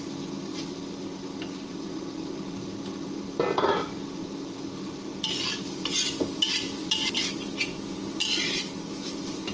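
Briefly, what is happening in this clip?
A steady hum from an induction cooktop.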